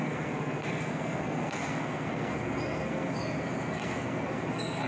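Steady low hum of a ship's machinery filling an enclosed steel deck, with a few sharp knocks of a basketball bouncing on the steel floor.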